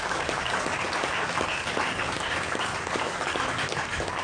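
Audience of families applauding and clapping steadily in the open air, the ovation for cadets just declared graduated. A long, thin high tone comes in over the clapping near the end.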